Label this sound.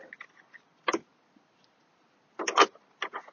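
car parts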